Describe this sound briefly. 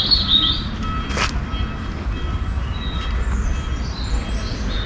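Small birds chirping and singing in short bursts of a few notes, over a steady low rumble.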